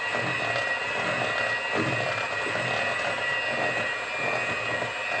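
Electric hand mixer running at a steady speed, its beaters whirring through cake batter in a bowl with a constant motor whine.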